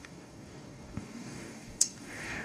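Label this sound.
tweezers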